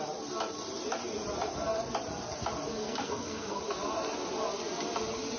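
Two metal spatulas clacking against a flat-top griddle, about two strikes a second, as chopped mixed meat is turned and cut, over steady sizzling from the hot plate.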